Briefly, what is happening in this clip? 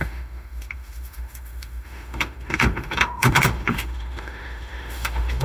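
Scattered clicks and knocks of hands working in a truck cab: keys jangling on the dashboard and controls and wiring being handled.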